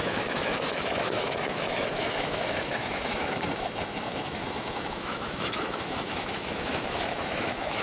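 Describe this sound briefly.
Paws and footsteps crunching in snow as dogs run.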